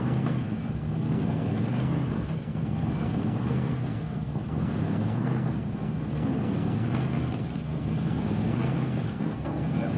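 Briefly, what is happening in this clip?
Supercharged car engine idling loudly with a lumpy, hunting rhythm.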